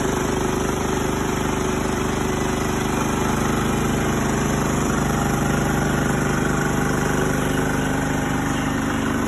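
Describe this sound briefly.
Engine running steadily, driving a Defiance automatic copying lathe through a flat belt while the lathe cuts a white ash blank into a throwing-axe handle.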